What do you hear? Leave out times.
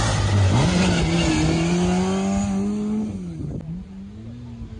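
Rally car engines revving hard as cars drive past on a wet road, the engine note rising and falling.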